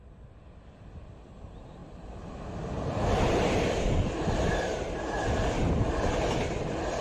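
An EP09 electric locomotive hauling a passenger express approaches and passes close at speed. A rumble grows louder until about two and a half seconds in, then the coaches rush past in a loud, steady roar of wheels on rails.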